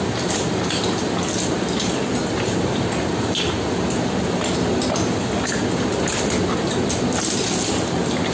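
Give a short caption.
Close-miked eating by hand: wet mouth clicks and lip smacks while chewing very soft, overcooked rice mixed with dal, and fingers squishing the rice on a steel plate. Scattered short clicks.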